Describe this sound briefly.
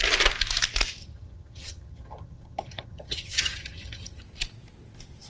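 Pages of an old photo album being turned by hand, the thin tissue interleaf sheets rustling and crinkling in several separate bursts.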